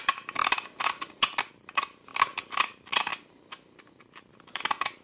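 Knife blade scraping and chipping brittle old glue off a wooden chair tenon: quick, short, scratchy strokes, two or three a second, pausing briefly near the end before a few more.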